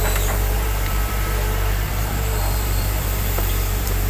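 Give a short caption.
Hitachi hydraulic excavator's diesel engine running steadily, heard from the cab, with a handful of sharp knocks and clanks from the boom and bucket as the bucket works mud out of the ditch.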